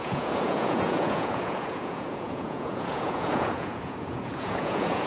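Sea waves surging and washing in, an even rushing that swells and eases a few times, strongest about three and a half seconds in.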